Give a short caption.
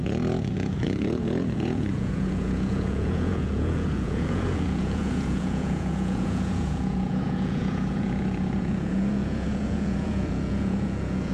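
ATV engine running loud and steady.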